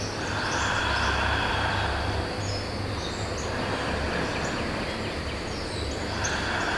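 Slow, deep breaths through the nose, two long ones of about two seconds each, over steady background ambience with faint, scattered bird chirps.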